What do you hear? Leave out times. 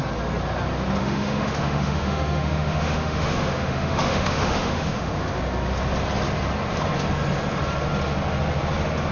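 Cabin sound of a city bus under way: the engine and drivetrain drone as a steady run of low tones that shift in pitch, over road rumble, with faint thin higher tones.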